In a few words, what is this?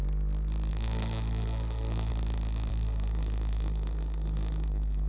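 ATV engine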